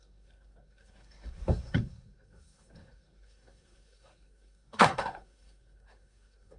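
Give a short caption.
Plates, a spoon and pancakes being handled on a kitchen table as pancakes are filled and rolled.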